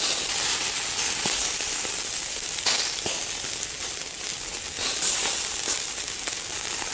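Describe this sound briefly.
Food frying in hot fat in a pan: a steady high sizzle, with frequent small crackles and pops throughout.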